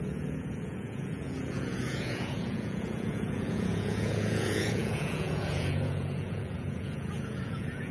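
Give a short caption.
Street traffic: cars and motorbikes passing one after another, each engine rising and fading, over a steady roadside din.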